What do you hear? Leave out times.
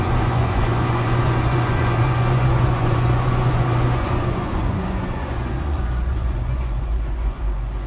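International 1460 combine running steadily.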